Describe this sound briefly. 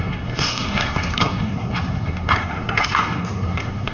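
Live mud crabs being handled and cleaned in plastic basins: scattered knocks, clicks and scrapes of hard shells and claws against plastic.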